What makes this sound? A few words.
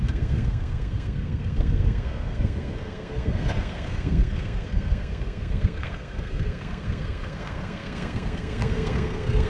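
car engine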